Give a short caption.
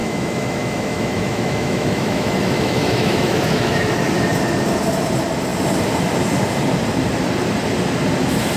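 E200-class electric locomotive standing at a station platform, its on-board equipment humming steadily with a thin high whine.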